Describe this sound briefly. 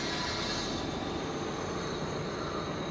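DB class 628 diesel multiple unit moving off.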